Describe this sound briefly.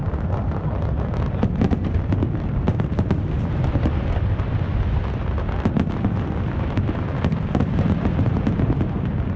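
Aerial fireworks going off in a dense, continuous barrage: overlapping booms with many sharp cracks throughout.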